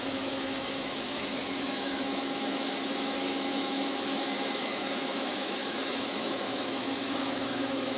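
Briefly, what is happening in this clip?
Machinery running steadily: a continuous whir with a low hum and a high whine.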